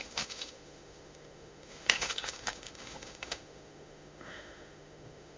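Handling noise: rustling and small clicks of things being handled close to the microphone, in two short flurries, the second starting about one and a half seconds in, with a faint rustle near the end.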